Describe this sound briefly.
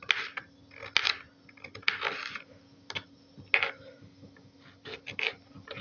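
Kitchen knife cutting through boiled beetroot on a cutting board: irregular sharp clicks and taps of the blade meeting the board, some in quick runs and some spaced out, over a faint steady hum.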